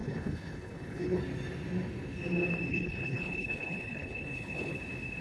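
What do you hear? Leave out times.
CSX freight train cars rolling across a steel girder bridge with a steady low rumble.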